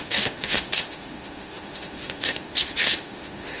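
Deck of oracle cards being shuffled by hand: short, irregular flicks and snaps of the cards, several in the first second and a few more later on.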